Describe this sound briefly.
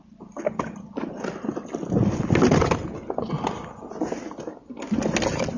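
Scattered knocks and rustles of fishing tackle being handled in a wooden boat.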